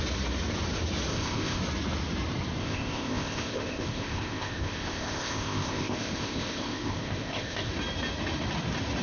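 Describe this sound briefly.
Norfolk Southern freight cars rolling past at close range: a steady rumble and clatter of wheels on rail joints, with thin high squealing tones from the wheels at times.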